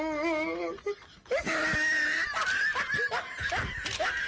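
Loud, high-pitched laughter: a wavering laugh, then a string of short rising yelps.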